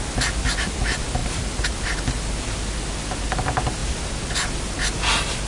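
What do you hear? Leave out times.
Felt-tip marker writing on paper.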